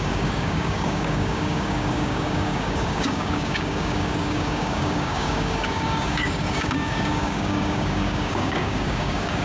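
Woodworking double-end trim saw running: the steady hum and whir of its spinning saw motors, broken by sharp clicks and knocks every second or so as boards are clamped and carried through.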